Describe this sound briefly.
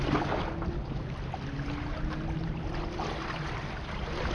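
Small sea waves washing and splashing over shoreline rocks, about three louder washes, over a steady low rumble of wind on the microphone.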